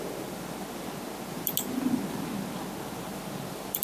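Computer mouse button clicked, each click a quick pair of sharp ticks: one about 1.5 s in and another at the end. Otherwise near silence.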